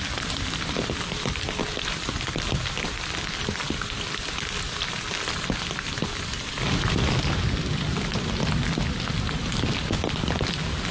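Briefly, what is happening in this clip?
Rain falling on a puddle and wet leaves.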